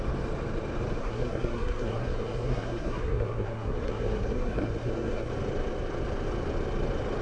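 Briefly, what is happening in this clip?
Kawasaki Versys 650's parallel-twin engine running on the move, over steady low wind and road rumble.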